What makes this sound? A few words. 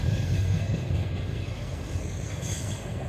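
freight train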